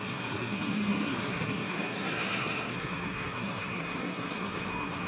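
Steady road traffic: motorcycles and vehicles going past with tyre and engine noise, and the low engine hum of a Scania coach drawing away.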